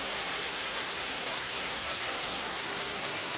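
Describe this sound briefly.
Motorized hang glider in flight: a steady engine drone buried in a loud, unbroken rush of wind on the microphone.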